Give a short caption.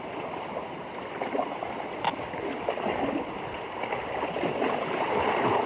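Sea water washing and splashing irregularly against shore rocks, with the noise swelling and falling.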